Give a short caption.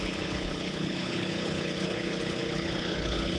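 A steady motor hum with several fixed pitches, over an even hiss of water splashing from dome-shaped fountain jets.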